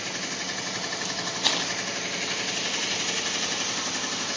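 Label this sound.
engine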